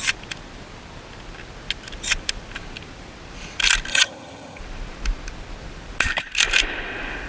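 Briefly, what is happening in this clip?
Mossberg 500 pump-action shotguns, 12- and 20-gauge, firing: several sharp shots with a short echo after them.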